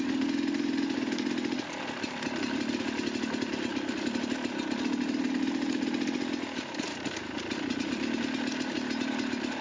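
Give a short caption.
2022 Sherco 300 SE Factory's two-stroke single-cylinder engine running on the trail.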